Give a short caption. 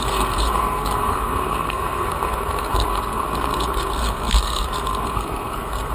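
Road bike riding on a paved path: wind rushing over a handlebar-mounted camera's microphone with tyre and road noise and occasional sharp clicks and rattles from bumps.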